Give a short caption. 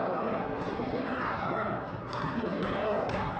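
Table tennis ball being hit back and forth in rallies: quick sharp clicks as the plastic ball strikes the rubber paddles and bounces on the table, repeating throughout.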